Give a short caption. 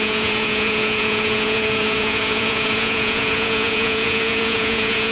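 Suzuki Katana motorcycle engine breathing through a Super Combat aftermarket muffler, loud for a legal exhaust, running at a steady cruise with its pitch slowly climbing under a continuous rush of wind.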